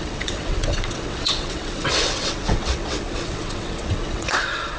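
Sipping from a ceramic mug: a soft slurp about two seconds in among a few small clicks, then a sharp knock about four and a half seconds in with a short ring.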